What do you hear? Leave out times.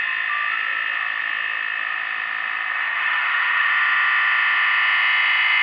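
Crystal whisky glass pressed against a spinning cutting wheel, giving a steady grinding sound as the pattern is cut into the glass.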